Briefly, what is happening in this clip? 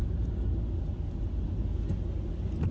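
A car driving on a wet road, heard from inside the cabin: steady low road rumble and tyre noise.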